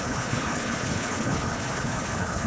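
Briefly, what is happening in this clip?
Ambulance engine and road noise heard from the cab as it drives, a steady low rumble.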